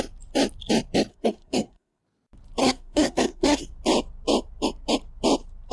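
A hedgehog making rapid short breathy puffs, about three a second. They break off briefly about one and a half seconds in, then resume.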